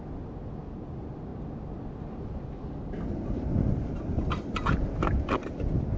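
Steady wind rumble on the microphone with ocean surf behind it, and six sharp cracks or knocks close together in the second half.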